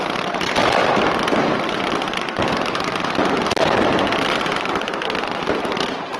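Close-range fireworks barrage: rockets launching in quick succession with continuous crackling, and louder bangs about half a second in, about three and a half seconds in and near the end.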